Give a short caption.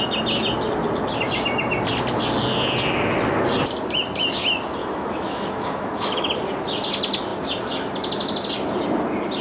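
European greenfinch singing: a near-continuous run of twittering trills and buzzy notes.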